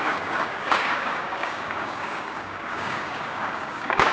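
Ice hockey play in a rink: a steady hiss of skates on the ice with a few light clacks of sticks and puck, and one sharp crack near the end.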